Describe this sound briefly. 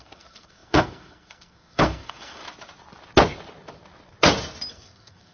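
A metal rod smashing into a car's body and windows.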